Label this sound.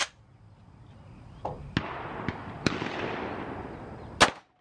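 gunshot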